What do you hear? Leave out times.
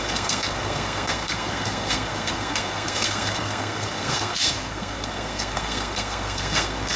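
Split bamboo strips clicking and rattling as they are woven by hand through a bamboo panel.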